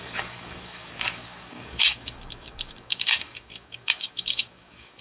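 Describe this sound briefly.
Clear plastic mold sheets being pried and peeled off a cured epoxy resin casting.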